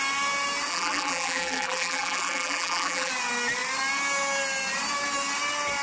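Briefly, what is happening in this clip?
Endico electric plunge router running under load as its bit cuts into a wooden beam.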